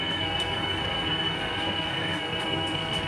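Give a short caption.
JCB 3DX backhoe loader's diesel engine idling steadily, with a steady high-pitched whine over its low running.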